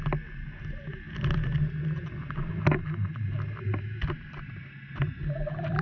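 Underwater camera audio: a steady, muffled low rumble of water with scattered sharp clicks and knocks. Near the end comes a brief tone that rises and falls, like a short moan.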